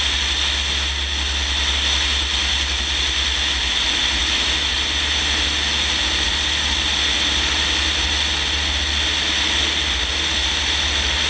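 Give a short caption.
Single-engine propeller plane in flight, its engine and propeller running with a steady drone, heard from a camera mounted under the wing with heavy wind on the microphone.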